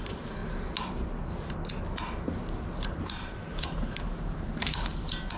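Old metal wall light switch being worked by hand, giving a run of sharp, irregular clicks, about a dozen.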